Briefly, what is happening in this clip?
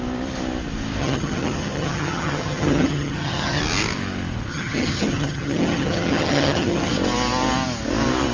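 Motocross bike's engine heard from the rider's own helmet camera, revving up and dropping off again and again as it accelerates, shifts gear and backs off along the dirt track, with a few sharp knocks along the way.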